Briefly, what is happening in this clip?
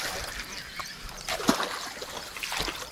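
Hooked snakehead splashing and thrashing through shallow, weedy water as it is reeled in to the bank.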